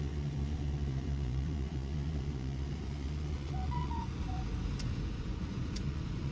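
Steady low rumble of a vehicle's engine and road noise, heard from inside the cabin while driving. A few short faint beeps at different pitches about three and a half seconds in.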